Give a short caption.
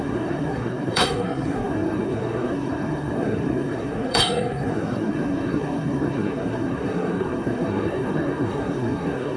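Hammer blows on a hand-held top tool set on a red-hot nail over a steel anvil.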